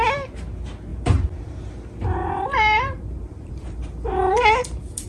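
A domestic cat meowing three times in short, chatty meows whose pitch bends up and down, one at the start, one in the middle and one near the end. A single short knock sounds about a second in.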